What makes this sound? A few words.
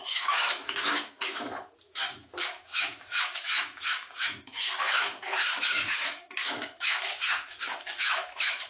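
spoon stirring pan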